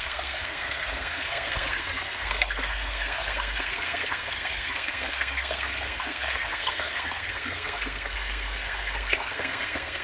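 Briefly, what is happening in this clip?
Small stream of water trickling and splashing steadily over rocks in a little cascade, with occasional low rumbles coming and going underneath.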